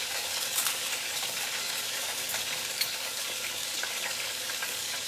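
Hot oil frying: a steady sizzle with scattered small crackles and pops.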